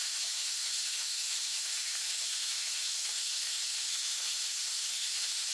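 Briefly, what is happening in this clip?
Pieces of Thomson (horse mackerel) frying in hot oil in a pan: a steady sizzle.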